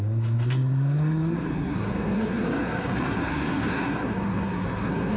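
1994 Chevrolet Corvette's 5.7 L LT1 V8 accelerating, its pitch climbing steadily for about four seconds, then dropping as the automatic transmission shifts up and holding steady at cruise.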